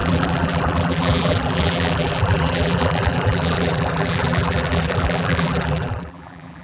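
Steady rush of water from a small waterfall cascading into a pool. About six seconds in it cuts off sharply to a much fainter stream flowing.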